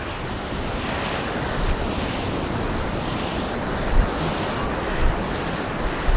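Surf washing steadily on a sandy beach, with wind buffeting the microphone in several short low gusts, the strongest near the end.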